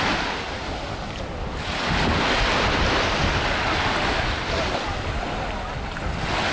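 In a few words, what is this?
ocean waves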